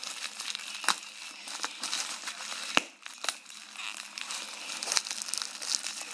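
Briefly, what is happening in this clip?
Bubble wrap crinkling and crackling as a taped, bubble-wrapped item is unwrapped by hand, an irregular rustle broken by a few sharp clicks.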